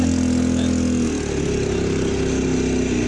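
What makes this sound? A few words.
ATV engine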